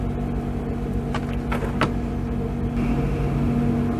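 A few light clicks and taps as a clear acrylic stamp block is inked on an ink pad and handled, over a steady low hum.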